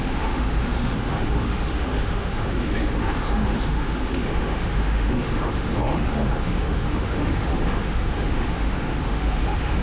berlin, bürknerstraße: in front of radio aporee - 1st of May demonstration
1st of May demonstration passing-by
(Sony PCM D50, Primo EM172)